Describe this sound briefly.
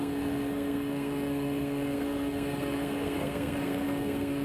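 Engine of a radio-controlled scale de Havilland Tiger Moth model running steadily in flight, a constant drone with propeller hum.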